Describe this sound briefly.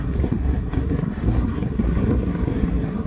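ATV engine running steadily under way on a dirt trail.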